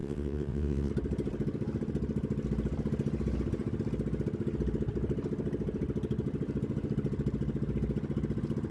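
Small outrigger boat's engine running steadily at a constant speed, with a fast, even throb.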